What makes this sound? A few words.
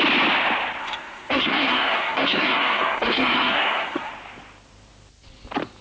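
gunshot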